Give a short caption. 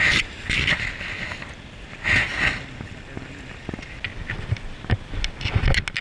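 Footsteps on a rocky shore: a few crunching steps on gravel.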